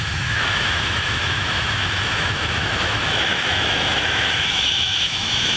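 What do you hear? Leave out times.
Loud, steady rush of freefall wind over a head-mounted camera during wingsuit flight at over 100 mph.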